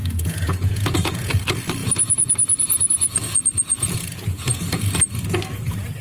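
Cyclocross bike being raced: a steady low rumble with constant rattling and clicks from the bike. About two seconds in there is a rapid run of ticks that lasts around two seconds.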